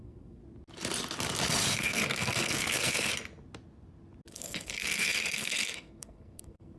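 Small plastic LEGO pieces poured out and clattering onto a LEGO baseplate in two spills, the first about two and a half seconds long and the second about a second and a half, each followed by a few single clicks.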